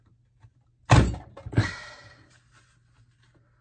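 Plastic border punch pressed down hard through patterned paper: two loud clunks about two-thirds of a second apart, the second trailing off over about a second. The punch is stiff and hard to press.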